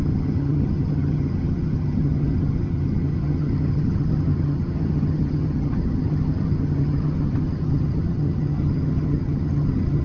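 Steady cabin noise of a Boeing 767-300ER on approach, heard from a seat over the wing: an even low rumble of engine and airflow with a faint high steady tone above it.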